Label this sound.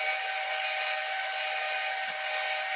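power tool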